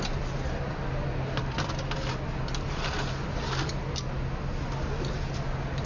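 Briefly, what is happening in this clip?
Metal tongs clicking and clattering against a sheet tray and the grill grates of a wood-fired hearth grill, over a steady low kitchen hum.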